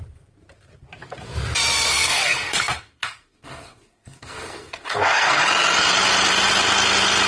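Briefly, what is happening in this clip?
DeWalt electric demolition breaker test-run after a repair.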